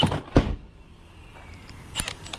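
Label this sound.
impact driver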